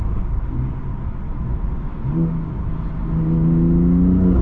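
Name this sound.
car engine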